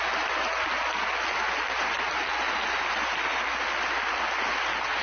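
Rally audience applauding steadily in a large hall after an applause line.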